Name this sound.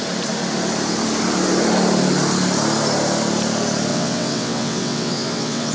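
vehicle engine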